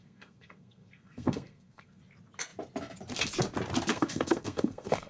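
Cats moving about among cardboard scratchers, claws and paws scrabbling and knocking. A single thump comes about one and a half seconds in, then a dense run of scratching and knocking for about two and a half seconds, with one more knock at the end.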